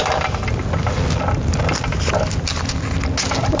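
A plastic vapor barrier sheet and the masking paper under it rustling and crinkling as it is smoothed flat by hand and its corners are taped down, with scattered small clicks and taps.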